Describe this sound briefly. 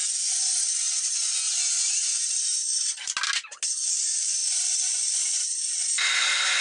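Cordless circular saw cutting through a plywood sheet in long, steady passes.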